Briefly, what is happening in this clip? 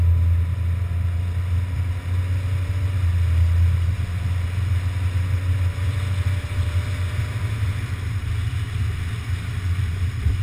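Wind buffeting and road noise on a camera mounted outside a moving car.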